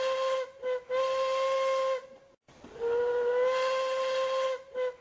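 Steam locomotive whistle blowing steady long blasts, each pattern broken by a short toot, with steam hiss beneath the tone. The sequence runs twice with a brief pause between.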